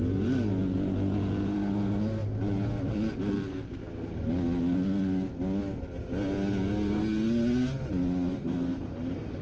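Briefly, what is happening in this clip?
Kawasaki KMX125 two-stroke single-cylinder engine, fitted with a VForce 3 reed valve, revving up and down over and over while riding a rough dirt trail, its pitch rising and falling with each throttle opening and gear change.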